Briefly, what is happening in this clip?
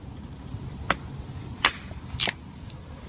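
Firewood being chopped and broken up for kindling: sharp, irregular wooden cracks, about eight loud strikes in two clusters, with fainter ticks between them.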